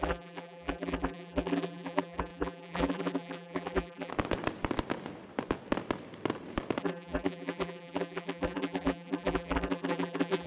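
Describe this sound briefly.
Aerial fireworks display.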